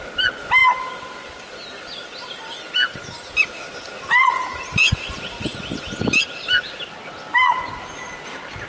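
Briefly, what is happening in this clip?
Spotted deer (chital) giving short, sharp, honking calls.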